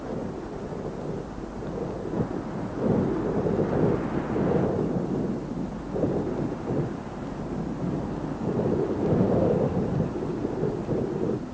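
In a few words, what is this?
rumble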